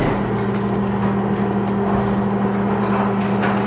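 A steady low mechanical hum with a few fixed tones, with one short soft thump just after the start and faint light rustling.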